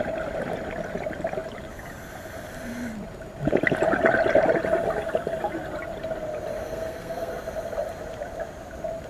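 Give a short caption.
Scuba diver breathing underwater.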